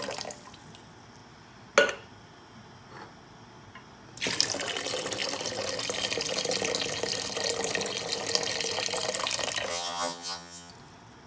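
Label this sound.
liquid pouring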